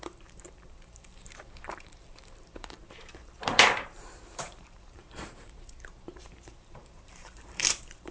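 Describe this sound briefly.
Soy-marinated raw crab (ganjang-gejang) being eaten close to the microphone: its shell cracking and crunching under teeth and fingers, with chewing, in irregular sharp snaps.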